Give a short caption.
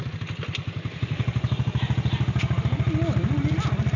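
Motorcycle engine running with a steady rapid putter.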